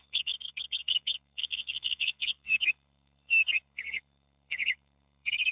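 A bird chirping in quick runs of short high notes, about six a second, then in short separate phrases from about two and a half seconds in, over a steady low hum.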